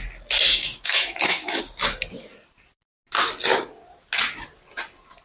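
Fresh banana leaves crinkling and rustling as they are pressed and tucked down around the rim of a steel cooking pot to seal it, in a run of short crisp crackles with a pause about halfway.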